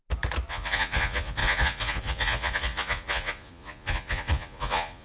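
Typing on a computer keyboard: a fast, uneven run of key clicks, with one louder click about five seconds in, then the keys stop.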